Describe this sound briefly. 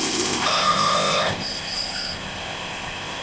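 Laser engraver running with a steady mechanical hum while engraving a glass turned on a rotary attachment.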